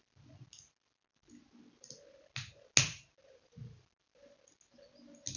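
Plastic K'nex rods and connectors being handled and snapped together: a scattered series of sharp plastic clicks, the loudest about two and a half seconds in.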